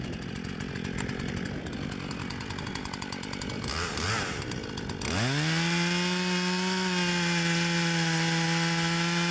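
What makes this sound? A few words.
chainsaw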